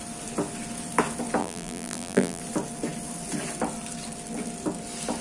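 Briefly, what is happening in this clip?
Wooden spatula stirring chicken pieces into a thick curry masala in a non-stick pan, making irregular knocks and scrapes against the pan.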